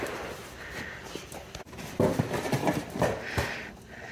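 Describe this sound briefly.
A dog knocking cardboard tissue boxes and toilet paper rolls about and pulling out the stuffed hand towels: irregular knocks and rustles of cardboard.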